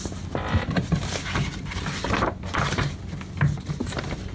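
Glossy paper rustling and crinkling as magazine pages are handled and turned, with several sharp crackles, the loudest a little past halfway.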